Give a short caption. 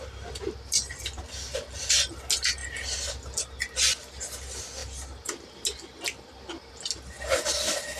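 Eating sounds: chewing of chicken curry and rice, in irregular short clicks, with fingers mixing rice on the plate.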